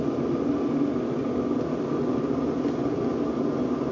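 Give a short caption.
Forced-air propane burner of a homemade casting furnace firing steadily, its salvaged microwave-oven blower giving a constant steady hum and the flame a steady rush. A few faint clinks sound over it.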